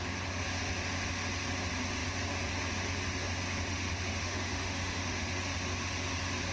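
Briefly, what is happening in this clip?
Sonex light aircraft's engine and propeller running steadily in flight, heard from under the wing with a heavy rush of wind over the camera.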